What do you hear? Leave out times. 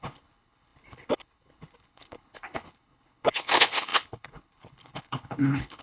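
Strips of surgical tape pulled off the roll and torn to fix a paper template down, with paper rustling in between. Several short ripping sounds.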